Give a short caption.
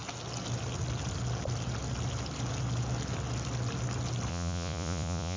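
Soy-and-cola BBQ sauce bubbling and sizzling in a frying pan as chicken feet simmer in it, over a steady low hum.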